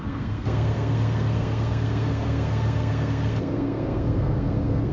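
A motorboat running at speed: a steady engine drone under the rush of wind and water past the hull. The level steps up sharply about a second in.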